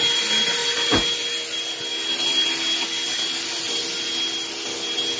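Handheld cordless car vacuum running steadily while it cleans a carpeted floor, with a steady hum and a thin high whine. There is a short knock about a second in.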